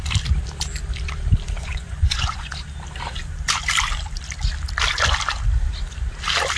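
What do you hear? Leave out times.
Bare feet wading and squelching through shallow muddy water, with a hand splashing into it: irregular sloshes, splashes and drips.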